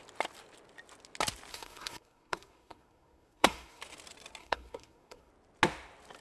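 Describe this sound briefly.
Hatchet chopping and splitting a short log into kindling.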